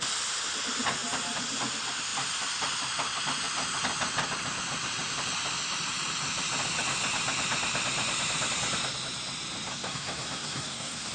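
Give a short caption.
Steam traction engines letting off steam.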